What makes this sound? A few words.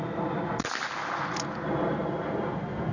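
revolver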